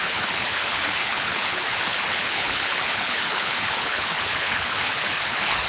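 Steady rushing hiss of water pouring down a weir's sloping spillway into the channel below. A faint, high, evenly pulsed chirping comes twice over it.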